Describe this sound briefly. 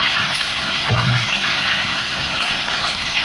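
Potato-starch-coated mud crabs deep-frying in a wok of hot oil: steady sizzling with many small crackles.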